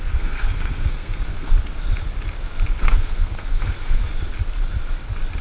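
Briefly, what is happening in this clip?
Mountain bike ridden fast on dirt singletrack: steady low wind rumble on the camera microphone over the noise of the tyres on the trail, with scattered clicks and rattles from the bike.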